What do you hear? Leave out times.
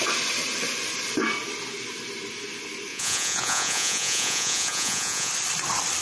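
Potato curry frying and sizzling in a pan while it is stirred, with scattered scrapes and knocks of the stirring utensil against the pan.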